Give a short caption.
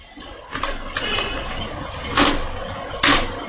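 Computer mouse clicking several times, light and sharp.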